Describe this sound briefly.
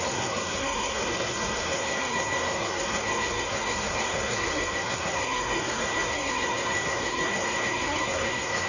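Bell 212's twin-turbine engines running at ground idle, heard from inside the cockpit: a steady turbine whine with several high tones over a loud rushing hiss.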